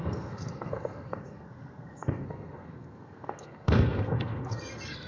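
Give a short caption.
Aerial fireworks shells bursting.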